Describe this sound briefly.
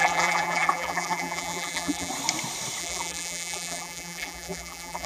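A scuba diver's regulator breathing underwater.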